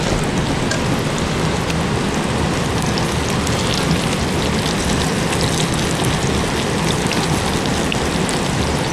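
Cornmeal-breaded catfish pieces frying in hot oil in a cast-iron skillet: a steady sizzle, with a few light clicks of metal tongs against the pan.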